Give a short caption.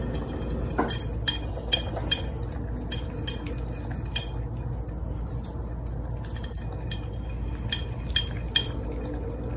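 Yorkshire terriers eating together from one bowl: wet, sloppy mouth sounds and many small clicks and clinks against the bowl, with a few louder clinks scattered through.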